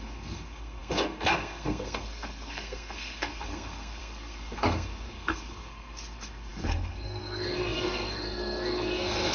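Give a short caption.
Tire changer work: a few sharp knocks and clanks as the tire and rim are handled on the machine.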